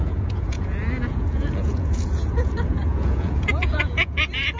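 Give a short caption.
Steady low road and engine rumble inside a moving car's cabin.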